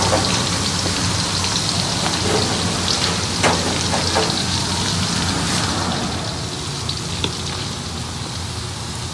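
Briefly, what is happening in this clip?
Oil sizzling and crackling steadily in a wok as shredded smoked skipjack tuna (cakalang fufu) deep-fries, with a few sharp clicks along the way.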